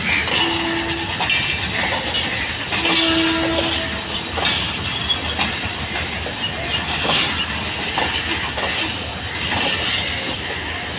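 Pakistan Railways passenger coaches of the Tezgam Express rolling slowly past, their wheels clattering and clicking over the rail joints. Two brief steady tones sound near the start and about two and a half seconds in.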